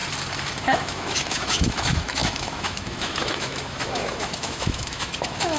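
Hoofbeats of a ridden horse moving over sand arena footing: soft, irregular thuds and scuffs.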